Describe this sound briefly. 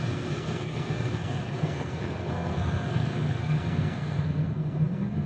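Road and traffic noise from a car driving through city streets: a steady low drone of engine and tyres.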